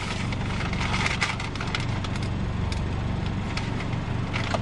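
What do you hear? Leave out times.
Car engine idling steadily under the crackling rustle of a paper takeout bag being handled.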